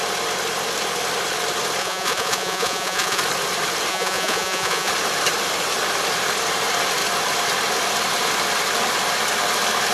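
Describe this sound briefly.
Iseki semi-crawler tractor's diesel engine running steadily under load while its 3 m Kobashi drive harrow churns the water and mud of a flooded rice paddy during puddling.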